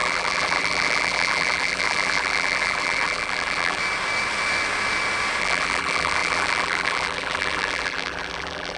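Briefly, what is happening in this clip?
Boeing 707 jet engines running at taxi power as the airliner rolls past, a steady rushing noise with a high whine.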